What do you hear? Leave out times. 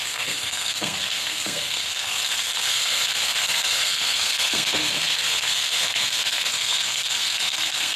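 Mutton-mince kababs shallow-frying in hot mustard oil in a pan.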